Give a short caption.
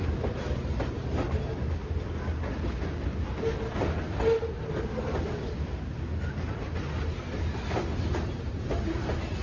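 Freight train of covered hopper cars rolling past at close range: a steady rumble with the clickety-clack of wheels over rail joints.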